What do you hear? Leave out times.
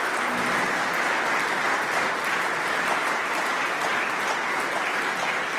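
Audience applauding steadily.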